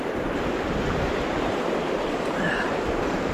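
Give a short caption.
River rapids rushing steadily around a wading angler.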